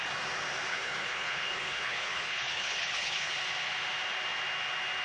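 Jet engines of an Airbus A330 running at idle as it taxis: a steady rush with a thin high whine on top, not rising or falling.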